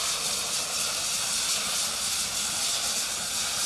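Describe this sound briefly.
Ignited pressurised hydrocarbon release from a pipe burning as a jet fire: a loud, steady rushing noise.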